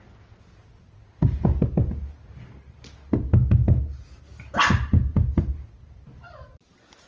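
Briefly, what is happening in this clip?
Bulldog puppy's paws and body thumping on carpeted stairs.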